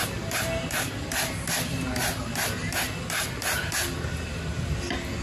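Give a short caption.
A hand trigger spray bottle squirting degreaser onto a greasy engine valve cover.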